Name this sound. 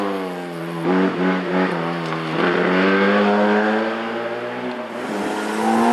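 car engine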